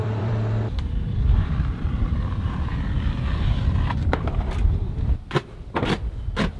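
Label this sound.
construction work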